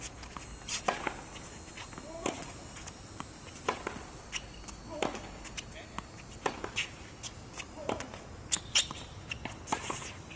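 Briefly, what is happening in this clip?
Tennis rally on a hard court.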